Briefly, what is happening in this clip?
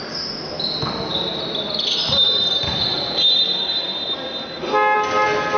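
Indoor basketball game on a hardwood court: the ball bouncing, sneakers squeaking and players calling out, echoing in a large gym.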